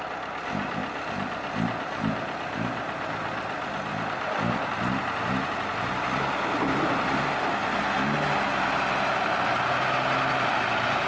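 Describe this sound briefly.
An old ten-wheel diesel truck runs and moves with its flatbed trailer, with low thumps and several loud knocks and clatter. After a sudden cut, a Kobelco hydraulic excavator's diesel engine runs steadily with a thin steady whine and light clicks.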